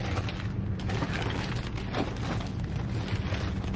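Foil wrapper of a baseball card pack being torn open and crinkled in the hands, a steady crackling rustle with small sharp ticks.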